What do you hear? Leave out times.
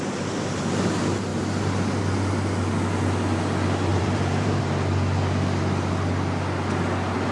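Steady rush of wind and river water under a low engine hum from passing vessels.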